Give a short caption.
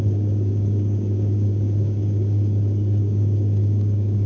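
Passenger airliner's engines at takeoff power heard from inside the cabin, through the takeoff roll and climb-out: a loud, steady drone with a constant deep hum.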